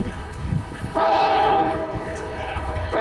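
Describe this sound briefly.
Multi-chime air horn of a GE C44-9W diesel locomotive sounding three long blasts as it approaches a grade crossing.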